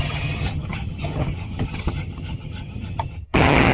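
A small dog panting inside a car's cabin, over the car's low rumble with a few faint clicks. The sound cuts off abruptly near the end.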